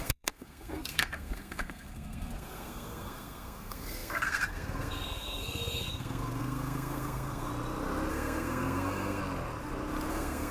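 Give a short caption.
Motorcycle engine running while riding, picked up by a clip-on mic.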